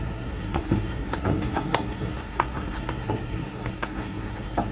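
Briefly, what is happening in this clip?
Black plastic slotted spatula pressing and shifting a folded tortilla in a frying pan: scattered light clicks and scrapes against the pan, over a faint steady hum.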